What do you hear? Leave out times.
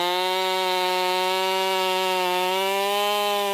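Stihl gas chainsaw cutting through a felled walnut log.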